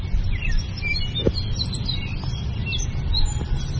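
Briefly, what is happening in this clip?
Small songbirds chirping and twittering, many short high chirps one after another, over steady low background noise, with a couple of light knocks.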